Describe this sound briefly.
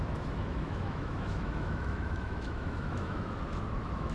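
Emergency vehicle siren wailing in slow rising and falling sweeps over city traffic noise.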